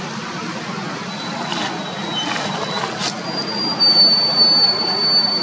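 A steady low rumble of background noise with a few soft crackles of dry leaves as a baby macaque moves over them. In the second half a thin, high, steady whistle-like tone is heard for about two seconds.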